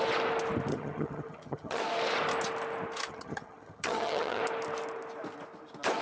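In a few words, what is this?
rifle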